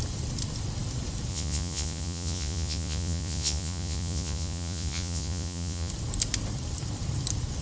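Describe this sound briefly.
Wood fire burning in a fireplace: a steady low rumble with frequent sharp crackles and spitting pops.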